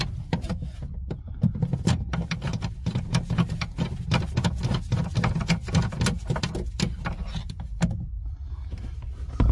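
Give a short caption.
Irregular metallic clinks, clicks and rattles as hand tools and gloved fingers work on the clutch pedal's metal pivot pin, spring clip and bracket under a car's dashboard.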